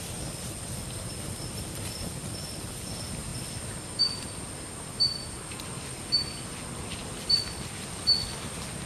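Forest ambience with a thin, steady high-pitched tone and a short high chirp repeated about once a second, growing louder from about three and a half seconds in. Near the end a wood fire crackles with a few sharp snaps.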